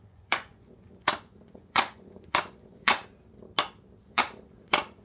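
Hockey stick knocking sharply in a steady rhythm during stickhandling practice with a training ball, about nine knocks at roughly three every two seconds.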